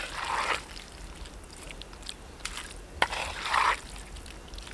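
Wooden spatula stirring thick, sticky beef roast in a pot: two strokes about three seconds apart, each a sharp tap followed by less than a second of wet scraping.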